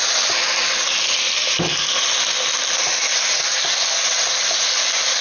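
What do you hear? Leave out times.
Sliced chicken breast sizzling in hot oil in a wok, with a few light knocks of a wooden spatula as it is stirred.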